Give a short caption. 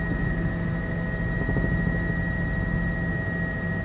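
Tour helicopter in steady cruise, heard from inside the cabin: a constant high whine over a dense low drone of engine and rotor.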